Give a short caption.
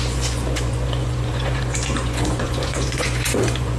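Close-miked eating sounds: fingers pulling apart saucy cooked chicken, with wet chewing and mouth sounds.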